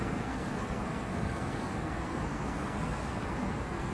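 Steady low rumbling background noise, broken by a split-second dropout near the end.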